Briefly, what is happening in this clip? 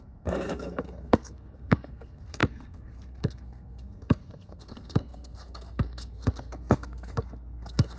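Basketball dribbled on a concrete court.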